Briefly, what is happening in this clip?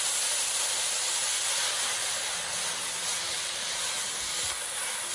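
Fresh wide rice noodles sizzling loudly in a hot oiled wok with fried shallots as they are tossed with tongs.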